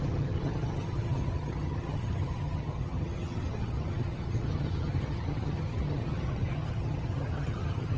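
Alstom Citadis X05 light rail tram passing at close range, a steady low rumble with a faint high whine that fades out about a second in.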